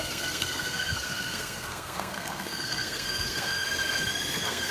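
Axial SCX10 RC crawler's electric motor and gearbox whining steadily at a high pitch, edging slightly higher, as it tows a loaded sled over snow.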